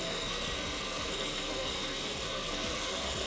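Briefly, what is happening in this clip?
Electric hand mixer running at a steady speed with a high motor whine, its beaters whisking eggs and sugar in a glass bowl.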